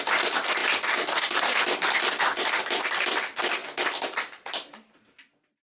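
Audience applauding, the clapping thinning out and fading away about four and a half seconds in.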